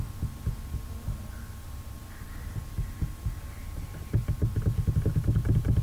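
Soft, low thumps and clicks of a computer keyboard and mouse being worked, picked up by a nearby microphone. They become a rapid run of clicks about three and a half seconds in, over a faint steady electrical whine.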